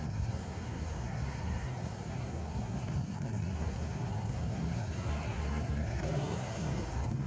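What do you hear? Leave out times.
Floodwater spilling over low concrete weirs in a loud, steady rush, with wind buffeting the microphone.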